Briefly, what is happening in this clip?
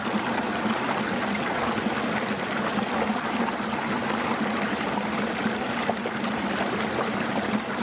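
Mountain stream pouring steadily over a small cascade between rocks, a loud continuous rush of water.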